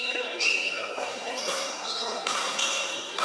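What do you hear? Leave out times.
Pickleball play.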